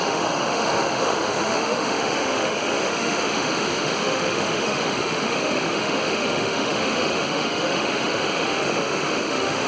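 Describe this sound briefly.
Unchalli Falls, a tall waterfall in full flow, giving a steady, loud rush of falling water.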